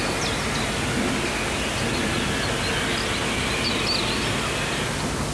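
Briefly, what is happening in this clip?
Small birds chirping over a faint steady background hush.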